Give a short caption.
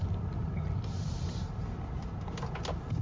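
Steady low rumble of a car heard from inside the cabin.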